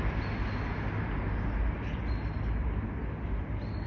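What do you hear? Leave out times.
Outdoor ambience: a steady low rumble, with birds calling a few times.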